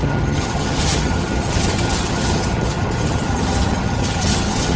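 Steady hum and rumble inside a stationary electric train standing at a station platform, with a thin, constant high tone running through it.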